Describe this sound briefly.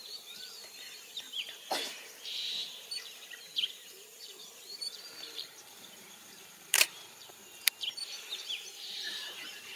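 Small birds chirping and calling on and off over a faint steady hiss of open country, with three sharp clicks.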